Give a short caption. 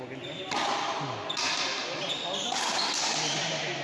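Frontenis rally.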